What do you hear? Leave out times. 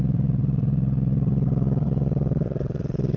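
2007 JonWay moped's GY6 150cc single-cylinder four-stroke engine.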